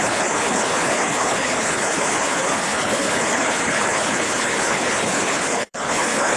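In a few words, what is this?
flowing water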